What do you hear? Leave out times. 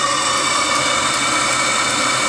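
Webasto Thermo Top C diesel coolant heater running steadily while heating its coolant.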